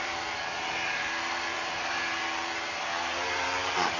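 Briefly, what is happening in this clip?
Corded electric drill with a long masonry bit boring into a concrete floor, running continuously.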